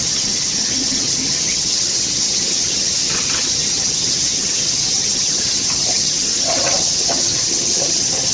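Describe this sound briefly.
Steady high-pitched chorus of cicadas, with faint scattered clicks.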